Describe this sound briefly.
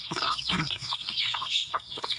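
Domestic chicks cheeping in a dense, rapid, high-pitched chorus, with adult chickens clucking lower, as the flock feeds on scattered grain.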